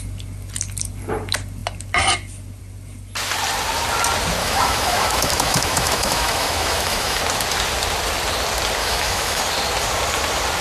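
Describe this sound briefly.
A metal ladle stirring a pot of borscht, with several sharp clinks against the steel pot over a low hum.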